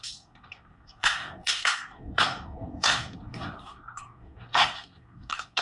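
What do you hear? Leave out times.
Dry leaf litter crunching and dry twigs snapping: a run of sharp, irregular cracks, some in quick clusters.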